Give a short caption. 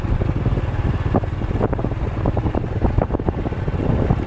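Wind buffeting the microphone over a steady low engine rumble from the vehicle carrying the camera along a rough dirt road.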